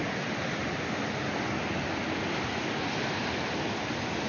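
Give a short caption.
Muddy, fast-flowing Chenab River rushing through rapids over rocks: a loud, steady noise of turbulent water.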